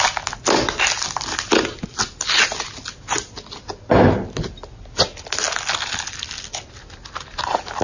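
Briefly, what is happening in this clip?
Green bubbly slime being stretched, folded and pressed by hand, making sticky clicking and crackling sounds in bursts.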